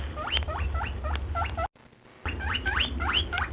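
Rabbit squeaking: quick high rising squeaks, about four a second, in two runs broken by a short gap about two seconds in, over a low rumble.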